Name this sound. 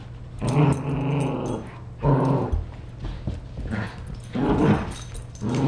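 dog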